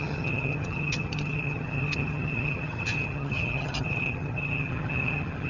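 A cricket chirping steadily, about two even chirps a second, over a low background rumble. A few light clicks come from wires being handled.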